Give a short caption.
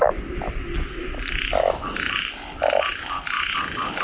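Frogs calling after heavy rain.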